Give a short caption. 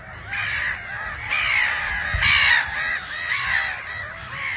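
A colony of black-headed gulls calling, many harsh overlapping calls at once.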